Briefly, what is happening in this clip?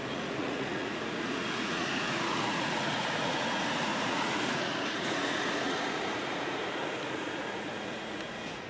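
Freightliner garbage truck's engine running.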